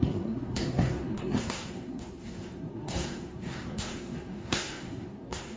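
Arc welder stitch-welding a steel frame: short bursts of arc crackle and hiss, each a fraction of a second long and repeated about every 0.7 s, over a steady low hum.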